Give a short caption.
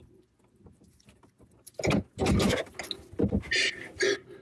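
Wire strippers working on the cooktop's wires.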